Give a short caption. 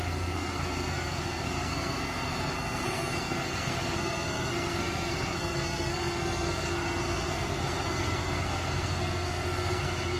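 Diesel engine of a laden Mitsubishi Fuso truck pulling steadily up a steep grade.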